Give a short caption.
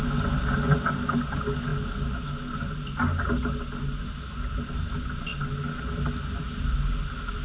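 Outdoor yard ambience: a low, uneven rumble like wind buffeting a ground-level microphone under a steady high hum, with a few faint clicks.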